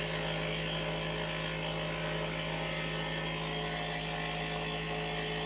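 Taig CNC mill's spindle motor running steadily while the end mill takes a heavy cut through a wooden workpiece: a constant hum with an even hiss of cutting over it.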